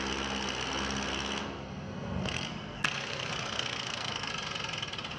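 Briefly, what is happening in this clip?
Antique tractor engines running at low speed with a steady rhythmic beat, inside an indoor arena.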